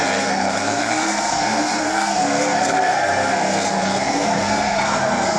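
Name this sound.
car burnout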